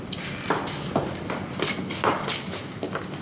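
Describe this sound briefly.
Footsteps and small knocks of people moving about a room.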